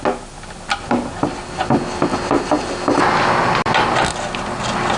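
Socket wrench on an extension working the bolt that holds a lawnmower's fuel tank and carburetor to the engine. It gives a string of irregular sharp metal clicks and taps, with a rising scraping hiss over the second half.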